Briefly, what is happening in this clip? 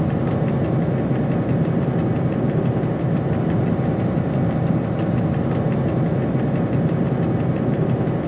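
Dr12 diesel locomotive's engine running steadily, heard from inside the cab, with no change in pitch or level.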